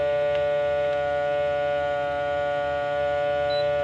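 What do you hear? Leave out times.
Electric food vacuum sealer's pump running with a steady hum as it sucks the air out of a reusable vacuum storage bag through a hose on the bag's air valve.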